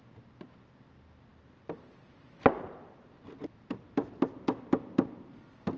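Rubber mallet knocking on the edge of a rough-sawn wooden barn door rail, driving the rail and slats' tongue-and-groove joints snug. A couple of single knocks come first, then a quick run of about eight knocks at roughly four a second, and two more near the end.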